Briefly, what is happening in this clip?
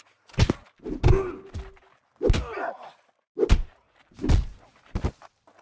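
A hand-to-hand fight.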